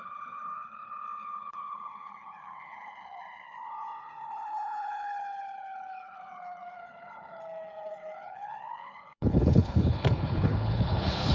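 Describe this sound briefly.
Two emergency-vehicle sirens, a fire engine's and an ambulance's, heard at a distance, their long rising and falling wails overlapping out of step.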